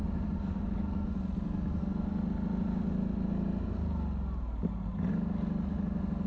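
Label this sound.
ATV engine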